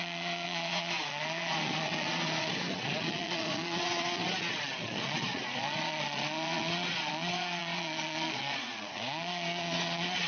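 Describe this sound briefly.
Two-stroke chainsaw running hard as it cuts into a wooden stump.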